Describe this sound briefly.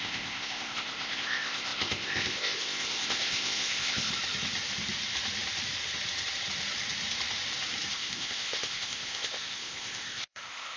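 HO scale model C&NW passenger train rolling along the track: a steady hissing rattle of small wheels on rail.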